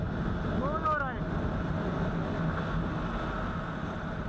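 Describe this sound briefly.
Sport motorcycle cruising at about 100 km/h in fourth gear: a steady engine hum under heavy wind rush on the microphone.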